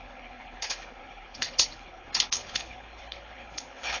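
Small hard plastic toy playset pieces clicking and clacking together as they are handled, about a dozen sharp clicks in uneven bunches.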